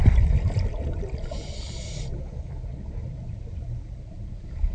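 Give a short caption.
Scuba diver breathing through a regulator underwater.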